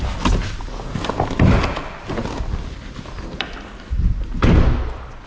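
A car door of a Volkswagen Golf GTI TCR being worked: small clicks and a thunk about one and a half seconds in, then the door shut with a heavy slam about four and a half seconds in, with footsteps between.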